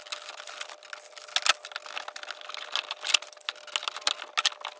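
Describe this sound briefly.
Fabric crackling and rustling as hands press and smooth it onto a spray-glued door trim panel, many small irregular crackles and ticks, with a faint steady tone underneath.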